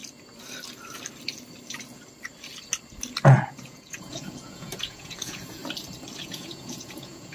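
Water running and dripping, with many small splashes and clicks, and one short voice sound a little under three and a half seconds in.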